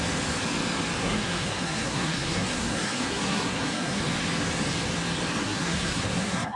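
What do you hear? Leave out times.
Pressure washer running steadily, its fan jet spraying an alloy wheel to rinse off wheel cleaner.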